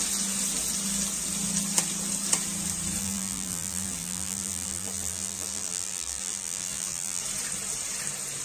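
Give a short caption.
Hot oil sizzling steadily in an aluminium pot of fried onions, chillies and spices as raw eggs are cracked into it.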